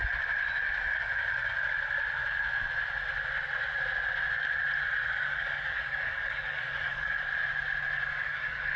Trakai, Lithuania, underwater listening
hydrophone underwater recording. the tourist boat approaching...
3 June 2018, 12:15